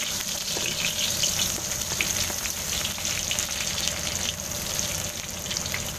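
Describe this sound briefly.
Sliced red onions sizzling in hot oil in a wok, stirred with a wooden spatula that clicks and scrapes against the pan now and then.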